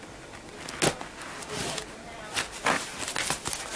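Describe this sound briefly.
Cardboard shipping box being handled and opened.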